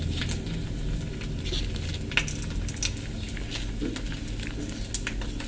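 Banana leaf crinkling and rustling softly as it is folded by hand around a piece of fish, with scattered small clicks and crackles.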